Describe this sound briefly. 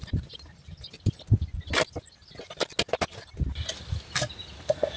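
Hand digging in stony ground: irregular scrapes and sharp knocks of a digging tool against soil and stones.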